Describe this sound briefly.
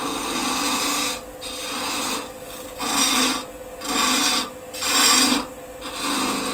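Turning tool cutting a small hazel-wood finial spinning on a Record Power lathe.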